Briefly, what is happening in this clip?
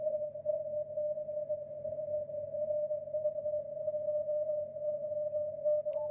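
A CW signal heard through an HF transceiver's speaker on the 80 m band: a steady tone of about 600 Hz through the receiver's 600 Hz filter, wavering in strength over faint band noise.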